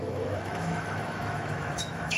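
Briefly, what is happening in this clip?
Large lathe running steadily while its cutting tool cuts a thread into the bore of a large plastic pipe.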